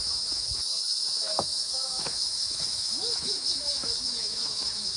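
Steady high-pitched chorus of insects, with faint scattered clicks and short chirps beneath it.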